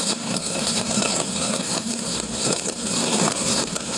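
TIG welding arc: a steady crackling hiss with a faint low hum underneath.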